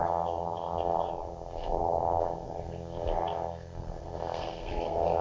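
A steady drone of several sustained tones that swells and fades every second or so, with a few faint chirps.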